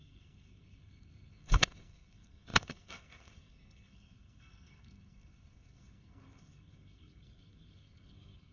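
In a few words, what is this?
fish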